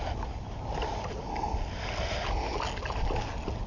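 Steady low rumble with faint water movement as a hooked catfish thrashes at the surface beside a boat, and a few small knocks.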